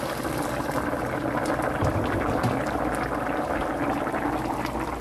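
Boiling water from an electric kettle pouring in a stream into a stainless steel pot of simmering chicken broth; the pour stops partway through, leaving the broth bubbling.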